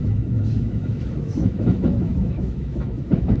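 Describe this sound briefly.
Train running on rails.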